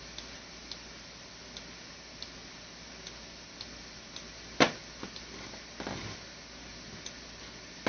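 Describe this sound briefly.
Clicks of a computer mouse.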